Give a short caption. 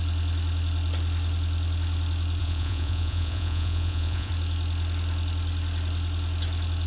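Motor boat's engine running steadily at low revs: a deep, even drone that holds through.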